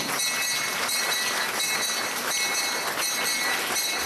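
Congregation applauding, with bells ringing steadily high above the clapping, in response to the announcement that the manna has formed. Near the end, sustained low organ-like tones start up.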